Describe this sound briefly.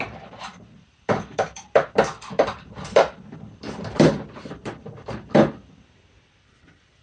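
Hand tools clattering and knocking as they are rummaged through to fetch a different screwdriver.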